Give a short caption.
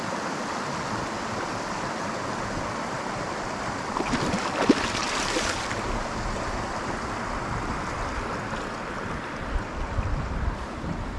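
Steady rush of a shallow creek flowing over a riffle.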